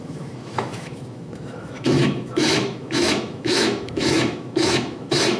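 Flat file scraping across the end of a small sapele block clamped in a vise, rounding it over: about seven even strokes, roughly two a second, starting about one and a half seconds in.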